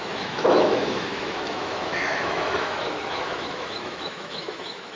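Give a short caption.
Outdoor background with small birds chirping, a string of short high chirps.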